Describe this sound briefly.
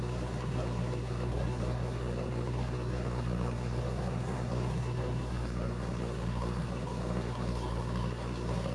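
1958 Massey Ferguson 35's four-cylinder engine running steadily under load as the tractor pulls a cultivator across the field.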